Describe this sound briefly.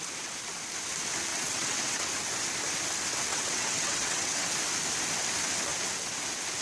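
Heavy hail mixed with rain pelting down in a dense, steady hiss of stones and drops hitting the ground, the parked cars and the roofs, easing slightly for a moment a few times.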